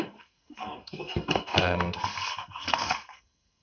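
Clicks and clinks of a Hatsan Escort shotgun's magazine retaining cap being handled, then, about two seconds in, a scraping of the forend being slid off the metal magazine tube.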